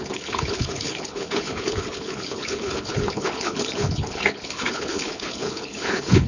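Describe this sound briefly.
Stiff-bristled scrub brush sloshing in a bucket of soapy water and scrubbing a wet wire fan guard, with irregular splashes and swishing strokes.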